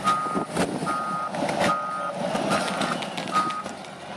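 Doosan wheel loader's reversing alarm beeping steadily, about one beep every 0.8 seconds, over the loader running as it backs out of the compost pile with a full bucket. The beeping stops near the end. Several sharp knocks sound in between.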